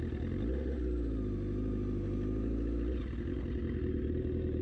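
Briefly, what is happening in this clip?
2008 Yamaha R6 inline-four with an Akrapovic megaphone exhaust, heard from the rider's helmet.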